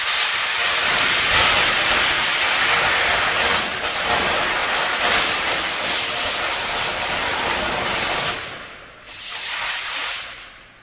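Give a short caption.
Broco BR-22 Plus oxy-arc cutting torch burning into steel: a loud, steady hiss of oxygen and burning rod.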